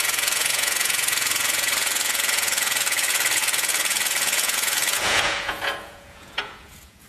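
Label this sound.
impact wrench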